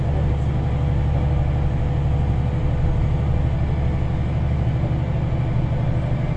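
Karosa B961E articulated city bus heard from inside the passenger cabin while driving: its diesel engine and the running gear make a steady, heavy low drone.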